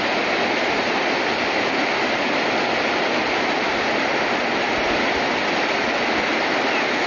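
Steady, unbroken rushing noise with a water-like sound, like surf or fast-flowing water, with no changes in level.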